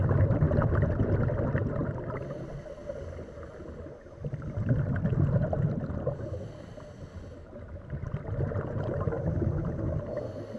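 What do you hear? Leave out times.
Scuba diver breathing through a regulator underwater.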